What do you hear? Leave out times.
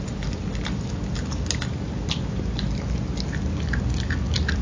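A miniature schnauzer puppy chewing and gnawing a raw chicken drumstick, with irregular faint crunching clicks from its teeth on meat and bone.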